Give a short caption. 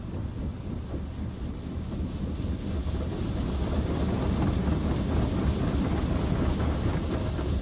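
An automatic car wash working over the car, heard from inside the cabin.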